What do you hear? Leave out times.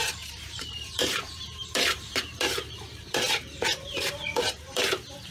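Metal spatula knocking and scraping against a steel wok many times over as eggs and vegetables are stir-fried, with a frying sizzle underneath.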